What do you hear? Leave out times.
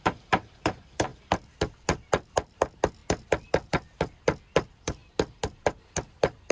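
Wooden meat mallet pounding beef through plastic cling film on a wooden cutting board.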